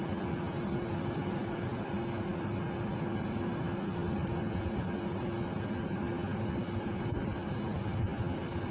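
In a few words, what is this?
machine hum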